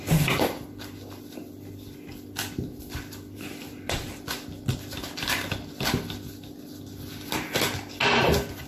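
Playing cards being handled and shuffled for a new round, heard as scattered light clicks and rustles over a low steady hum. Two brief louder sounds come about half a second in and near the end.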